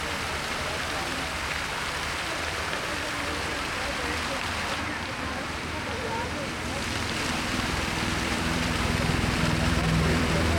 Skwer 1 Dywizji Pancernej WP, Warszawa, Pologne - Multimedialne Park Fontann (d)
Multimedialne Park Fontann (d), Warszawa
Warsaw, Poland